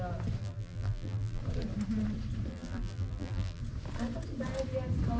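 Footsteps on a stone-paved alley, short scuffing clicks of shoes, with people talking quietly.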